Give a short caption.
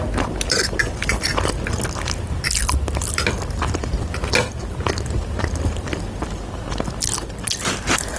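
Close-up chewing of masala Maggi noodles, mixed with a metal fork clinking and scraping against a ceramic plate in many sharp, irregular clicks.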